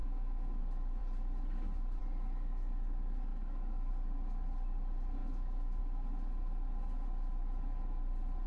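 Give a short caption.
Electric commuter train running, heard from its front cab: a steady low rumble of wheels and traction motors as it pulls away from a station.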